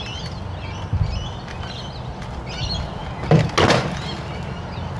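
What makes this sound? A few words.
sword strike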